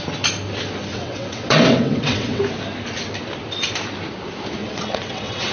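Scattered metal clanks and knocks from steel being handled in a fabrication workshop, the loudest about one and a half seconds in with a short ring after it.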